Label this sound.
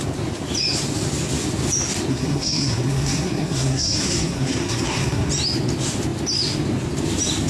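kitten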